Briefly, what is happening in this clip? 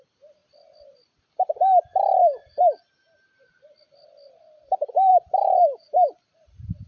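Spotted dove cooing.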